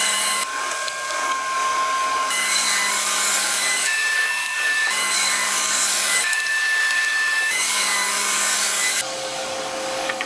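Table saw running and cutting a groove into a board of ash in several passes, the cutting noise changing abruptly every second or two. Near the end the cutting stops, leaving a quieter running tone and a few light knocks as the board is handled on the saw table.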